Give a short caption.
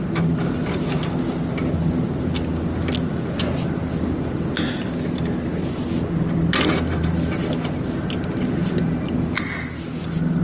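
Irregular metallic clicks and clinks of hand tools and parts as a throttle cable and bracket are fitted to a riding mower engine's carburetor linkage, over a faint steady low hum.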